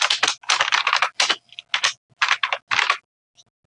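Computer keyboard typing: a quick, uneven run of keystrokes that stops about three seconds in.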